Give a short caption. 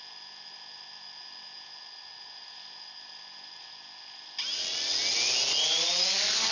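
A faint steady whine.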